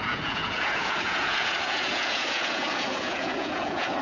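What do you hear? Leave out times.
Loud, continuous jet noise from BAE Systems Hawk T1 trainers' Rolls-Royce Turbomeca Adour turbofans as the jets fly a display overhead.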